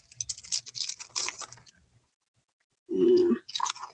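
Light crinkling and crackling of a clear plastic storage sleeve as red rubber cling stamps are handled and peeled from it, a scatter of small crackles in the first second and a half. A brief spoken word comes near the end.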